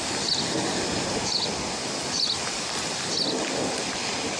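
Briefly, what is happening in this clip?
Heavy rain and hail falling during a thunderstorm, a steady loud rush.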